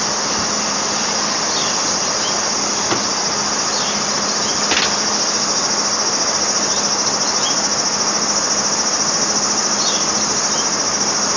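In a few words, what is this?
crickets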